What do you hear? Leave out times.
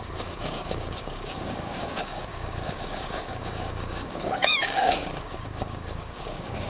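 Siamese cat purring while being rubbed dry with a towel, the low purr pulsing under the rustle of the towel. A few louder rustles and knocks break in.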